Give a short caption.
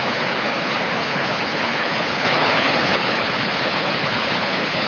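Steady rushing of water over the Mrežnica river's small waterfalls.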